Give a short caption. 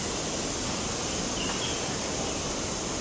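Steady outdoor background noise with a continuous high hiss.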